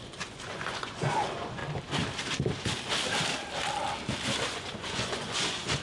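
Dry fallen leaves crunching and rustling under a person's hands, knees and boots as he climbs out of a crawl space and stands up, in irregular crackles.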